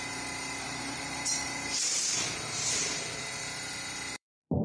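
Stationary New York City subway train humming steadily with several fixed tones, then compressed air hissing out in short bursts, a small one about one and a half seconds in, the loudest at two seconds and a weaker one just before three seconds. The sound cuts off suddenly near the end.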